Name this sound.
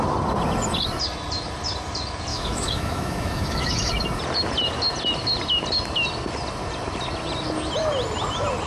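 songbird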